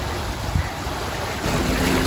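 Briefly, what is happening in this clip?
Steady rush of fast-flowing floodwater in a small canal swollen by a river in spate.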